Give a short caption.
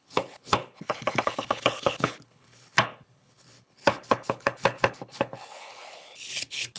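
Close-up kitchen sounds in several short bursts: quick, rapidly repeated knife strokes on a wooden cutting board, sesame seeds being ground in a mortar, and scattered single knocks of dishes and utensils.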